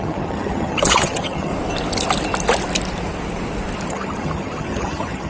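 A small river fish released back into a shallow stream: one splash about a second in, then a few smaller splashes and drips, over the steady running of the stream.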